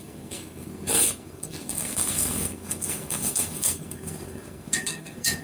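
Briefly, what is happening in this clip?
Hands handling a flower and a vase: short rustles and light knocks.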